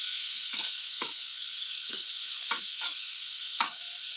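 Long beans and carrots sizzling in a wok while a metal spatula stirs them, scraping and knocking against the pan at irregular intervals, with one sharper clank near the end.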